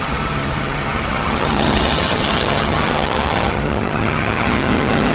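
A road vehicle approaching: a rushing engine-and-road noise that swells twice, with a deep rumble growing loudest near the end.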